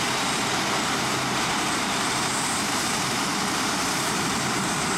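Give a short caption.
Boeing 747-8F's four GEnx turbofan engines running at taxi power as the freighter rolls slowly past. A steady, loud jet rumble with a thin high whine over it.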